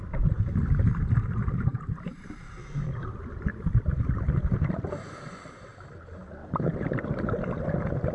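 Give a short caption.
Scuba diver breathing through a regulator underwater.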